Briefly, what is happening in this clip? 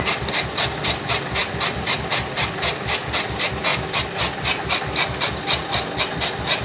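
A tractor-driven chaff cutter chopping green fodder.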